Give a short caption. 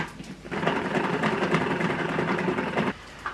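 Kitchen handling sounds from a plastic salad spinner, bowl and ceramic plate: scattered knocks and clicks.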